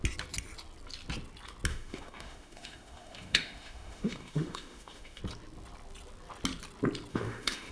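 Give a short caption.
Close-miked eating: wet chewing and slurping of chowmein noodles.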